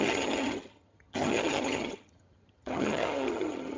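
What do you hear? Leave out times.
Electric mixer grinder run in four short pulses, with its stainless steel jar crushing crisp fried, puffed edible gum (dink) into coarse pieces.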